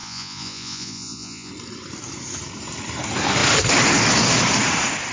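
Rumbling of an inner tube sliding fast down a matting-covered slide, then, about three seconds in, a louder rush of plastic balls churning as the tube plows into a ball pit, lasting about two seconds.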